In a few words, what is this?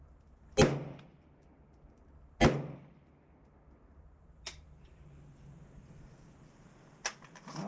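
rifle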